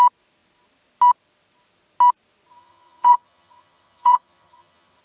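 The BBC Greenwich Time Signal, the 'pips': six high beeps one second apart, five short and the sixth longer, marking six o'clock on the hour before the news.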